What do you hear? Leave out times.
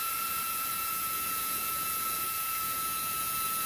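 Small air-powered rotary tool spinning a wire brush at steady full speed, a constant high whine over air hiss, as it scrubs corrosion out of the engine's coolant flange bore.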